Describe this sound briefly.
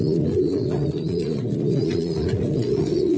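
Many homing pigeons cooing in a loft, their coos overlapping into a steady low sound.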